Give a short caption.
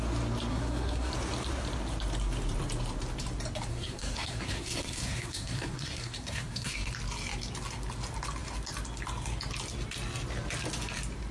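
A dog chewing and gnawing frozen raw chicken bones: irregular wet clicks and crunches of teeth on bone and meat.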